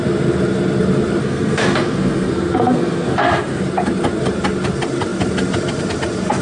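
Bacon frying in a pan over a steady low hum. In the second half a knife chops chili peppers on a plastic cutting board in rapid taps.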